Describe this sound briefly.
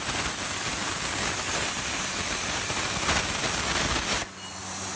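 Plasma arc of a CNC gantry plasma cutter cutting steel plate.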